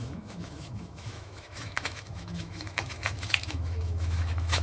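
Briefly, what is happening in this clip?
Brown wrapping paper rustling and crinkling as a wrapped item is handled and opened.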